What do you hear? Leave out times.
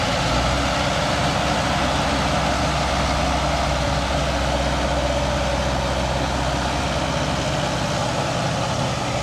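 Engine of a tracked rice carrier loaded with grain sacks, running steadily as the carrier crawls through mud.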